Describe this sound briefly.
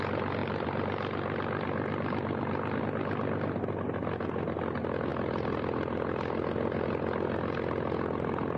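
P-51 Mustang fighter's liquid-cooled V-12 piston engine running with its propeller turning.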